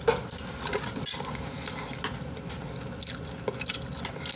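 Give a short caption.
Close chewing of chewy chicken gizzards and fries, with scattered light clicks and taps of chopsticks against plates and a plastic container.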